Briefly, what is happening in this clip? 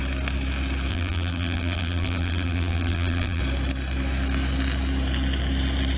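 7018 low-hydrogen stick electrode burning in a steady shielded metal arc weld: a continuous crackling hiss over a low steady hum.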